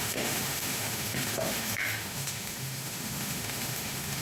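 A masala of cashew paste, ginger paste and ground spices sizzling steadily in oil in an aluminium kadai, with a few sharp clicks of a metal spatula against the pan in the first two seconds.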